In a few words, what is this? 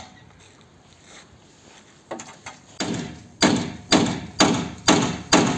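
hammer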